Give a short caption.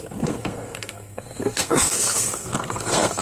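Plastic clicks and knocks of a Beyblade top being fitted to its string launcher.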